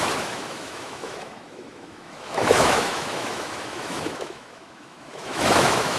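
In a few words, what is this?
water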